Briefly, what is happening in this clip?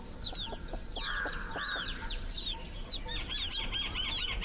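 Chickens clucking, with a dense run of short, falling high-pitched chirps.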